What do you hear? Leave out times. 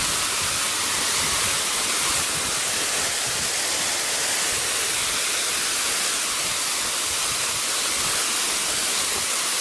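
Multi-tiered waterfall cascading over rock: a steady rush of falling water.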